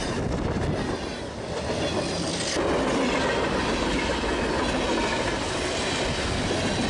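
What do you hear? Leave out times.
Freight train cars rolling past close by, with steel wheels rumbling and clattering on the rails.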